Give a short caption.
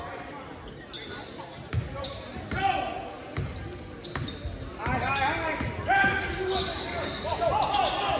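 Basketball game in a school gym: players and spectators shouting and calling out while a basketball bounces on the hardwood floor, all with the echo of the hall.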